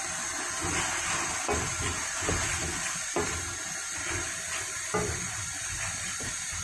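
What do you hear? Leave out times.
Chopped beef innards simmering and sizzling in a wok with calamansi juice just added.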